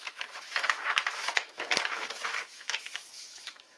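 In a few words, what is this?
paper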